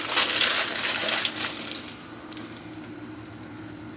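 Plastic packaging crinkling and rustling as a bagged item is handled, busiest in the first half and dying down about halfway through.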